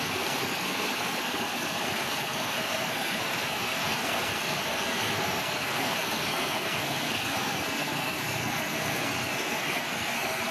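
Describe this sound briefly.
Heavy downpour: a loud, steady hiss of rain falling on a flooded road, with motorbikes passing through the floodwater.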